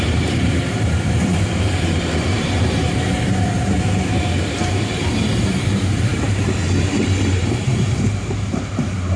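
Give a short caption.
ICE high-speed electric train rolling along the platform.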